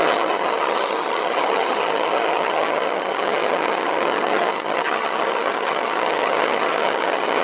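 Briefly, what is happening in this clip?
Ride noise inside a MAN NG 313 articulated city bus: the engine and running gear make a steady noise with a steady mid-pitched tone.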